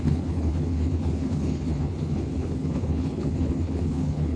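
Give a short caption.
A steady low hum from a machine or appliance in the room, with a few faint brief clicks.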